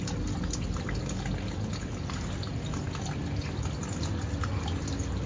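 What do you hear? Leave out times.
Steady running water, like a tap left running, with a thin high steady tone throughout.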